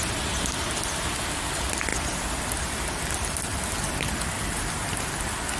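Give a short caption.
Steady rain falling on a wet, leaf-covered path, an even hiss with scattered individual drop ticks.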